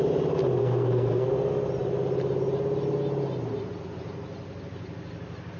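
A motor vehicle's engine running close by, a steady low hum that drops away about four seconds in.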